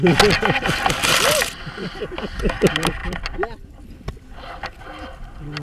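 Paragliding harness being handled and unclipped: one sharp loud click about half a second in, a burst of rustling soon after, then a few fainter clicks, with brief voices.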